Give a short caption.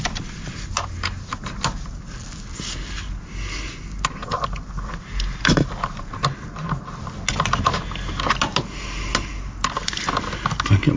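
Hand socket ratchet clicking in irregular spells as it turns a bolt on a car seat rail, with metallic clinks of the socket and tool against the rail.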